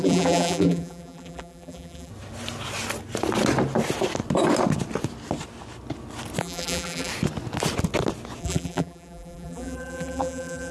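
Handling noise of a phone being moved about, with rustles and scattered clicks and taps. About nine and a half seconds in, a steady buzzing tone starts and runs on: the phone signalling another incoming call.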